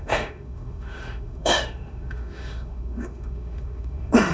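A man's forceful exhales and short grunts, falling in pitch, as he strains through reps of one-arm dumbbell lateral raises. There are three loud ones, the last and loudest near the end, with quieter breaths between.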